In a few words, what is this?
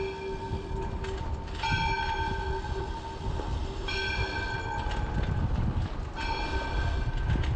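church bell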